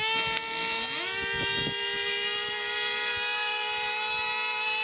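Two small two-stroke model-aircraft engines of F2D control-line combat planes running at full throttle, a high steady whine. The first revs up right at the start, and a second joins, climbing in pitch about a second in before both hold steady.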